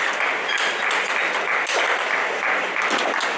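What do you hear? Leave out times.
Table tennis rally.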